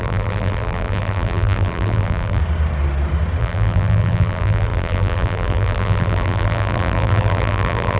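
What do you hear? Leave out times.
A heavy vehicle's engine running steadily.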